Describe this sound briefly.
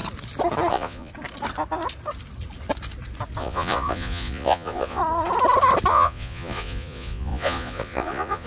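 A flock of hens and roosters clucking.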